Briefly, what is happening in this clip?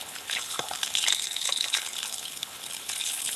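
Bacon sizzling in a Firebox 8-inch frying pan, a steady hiss broken by many sharp metallic clicks and taps as tongs lift the rashers out of the pan.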